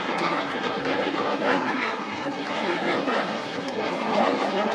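A jet fighter and a World War II propeller fighter flying past together in formation, their engines making a steady, loud rushing noise with slight swells.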